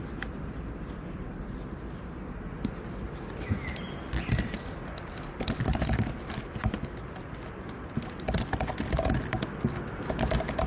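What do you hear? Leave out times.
Typing on a computer keyboard in several short bursts of key clicks, with pauses between them.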